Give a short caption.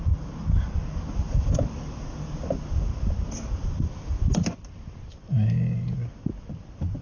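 Plastic interior door trim on a Nissan Qashqai being worked loose with a thin pry tool: rubbing and handling noise with a few sharp plastic clicks.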